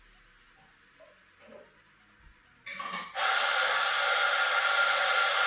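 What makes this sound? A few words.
coffee grinder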